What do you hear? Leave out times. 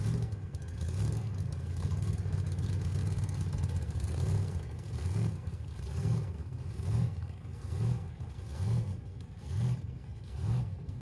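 Drag-race car engines running loud and steady.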